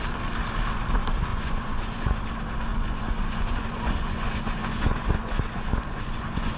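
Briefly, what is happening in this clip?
Jet ski engine droning steadily while towing a biscuit tube, over rushing water and wind buffeting the microphone.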